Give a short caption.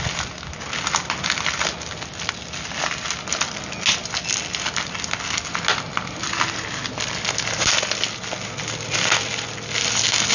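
Clear plastic wrapping is crumpled, crinkled and torn by hand as it is pulled off a small parcel, giving a run of sharp crackles.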